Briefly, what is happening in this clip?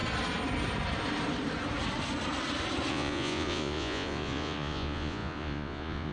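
A helicopter flying overhead.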